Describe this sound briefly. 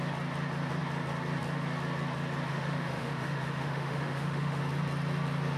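Small engine of a walk-behind tiller running steadily under load as its tines dig a trench in soil.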